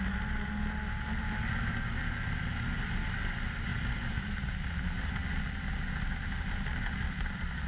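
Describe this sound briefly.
2014 Ski-Doo MXZ 600 snowmobile running steadily at trail speed, its engine note wavering slightly up and down with the throttle over a continuous low rumble.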